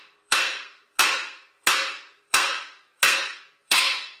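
Light, even sledgehammer blows on a lathe-machined steel puck, driving a cylinder sleeve into a 1947 Ford 8N engine block. There are seven strikes at about three every two seconds, each a sharp metallic clank with a short ring.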